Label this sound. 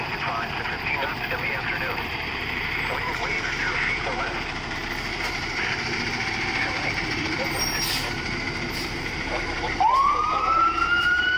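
fire engine siren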